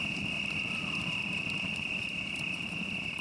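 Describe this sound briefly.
Steady high-pitched insect trill held without a break.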